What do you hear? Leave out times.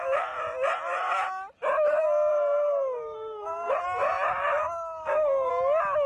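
Two huskies howling together, long drawn-out howls that glide up and down in pitch, the two voices overlapping.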